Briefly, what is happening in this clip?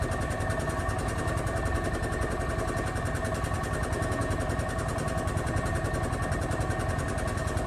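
A KAI diesel locomotive approaching along the line: a steady mechanical clatter with a few constant high tones over it, holding level throughout.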